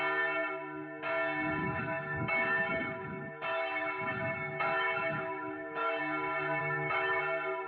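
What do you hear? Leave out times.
The major church bell, a Marinelli bell cast in 1876 and tuned to a slightly sharp E, rung alone in the Italian 'distesa' festive swinging peal.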